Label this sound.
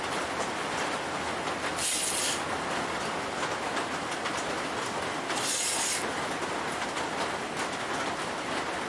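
background noise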